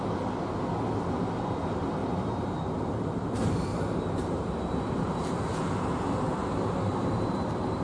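Boeing 767-300's turbofan engines at taxi idle: a steady rumble with a faint high turbine whine. A few light clicks around the middle and near the end.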